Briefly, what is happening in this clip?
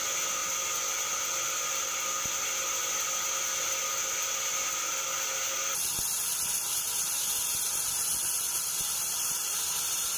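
Band sawmill running steadily: a constant mechanical drone with a high whine from the spinning blade and drive, with no cut into the wood heard.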